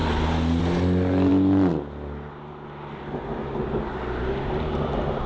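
Mini John Cooper Works Clubman with a Remus race exhaust pulling away in its quieter green mode. The exhaust note rises in pitch for about two seconds, drops off suddenly, then runs on more quietly as the car moves away.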